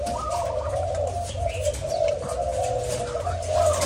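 Caged Malaysian-strain spotted doves cooing, a low steady coo that runs on without a break.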